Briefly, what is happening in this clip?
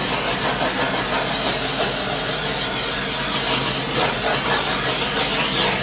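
Handheld gas torch burning with a steady hiss as it is passed over wet acrylic pour paint to pop air bubbles.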